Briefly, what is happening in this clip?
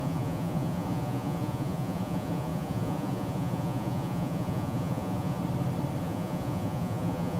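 Car driving along a highway: a steady, even drone of engine and tyre noise on the road surface.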